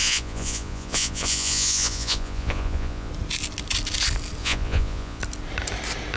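Brittle, hardened foam thermal insulation being scraped and picked out of a crystal oven oscillator's metal can with a thin metal tool. It crumbles and rasps in several short scratchy spells, with a few small clicks of metal on metal.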